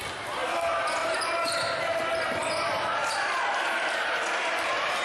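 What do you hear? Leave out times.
Basketball being dribbled and sneakers on a hardwood gym floor under constant crowd chatter that echoes in the large hall.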